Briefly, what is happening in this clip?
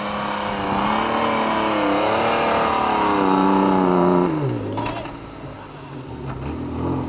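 Land Rover Defender engine working hard at high revs as it climbs a soft sand dune. The revs waver.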